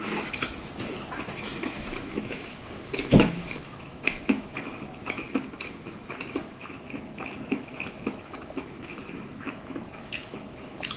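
A person chewing a mouthful of breaded boneless chicken wing with the mouth closed: faint, scattered small clicks and wet mouth sounds, with one louder click about three seconds in.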